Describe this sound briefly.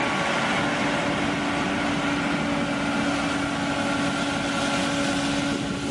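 Claas Lexion 740 combine running in a soybean field, a steady drone with a constant hum.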